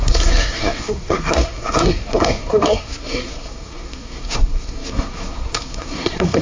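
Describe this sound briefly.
Hand woodworking on a timber beam: sharp wooden knocks and cracks as waste between saw cuts is broken out and pared away with a chisel, coming in clusters with quieter scraping between them.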